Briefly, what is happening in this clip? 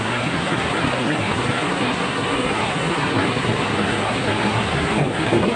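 Floodwater rushing over Wawa Dam in a loud, steady torrent, the river swollen by typhoon rain.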